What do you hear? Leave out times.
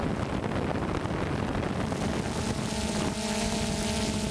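DJI Phantom 2 quadcopter's motors and propellers humming steadily, with wind noise on the microphone. It is picked up by the GoPro riding on the drone.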